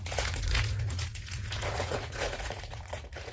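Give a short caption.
A Skittles bag's plastic wrapper crinkling as it is pulled and torn open by hand, in a run of irregular crackles.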